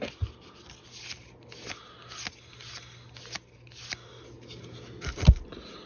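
Pokémon trading cards flipped through by hand, each card slid off the front of the stack with a soft flick, about twice a second. A louder low thump comes about five seconds in.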